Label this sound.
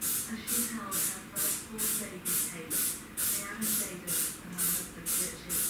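scrubbing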